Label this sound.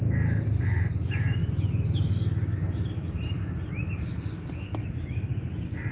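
crow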